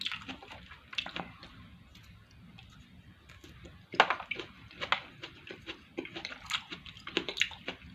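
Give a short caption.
A person eating close to the microphone: chewing, with irregular small clicks of wooden chopsticks against a plastic bento tray.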